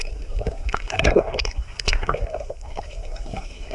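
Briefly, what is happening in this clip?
Muffled underwater gurgling and bubbling around a diving camera's housing, broken by frequent irregular knocks as the housing bumps against a diver's clothing and gear.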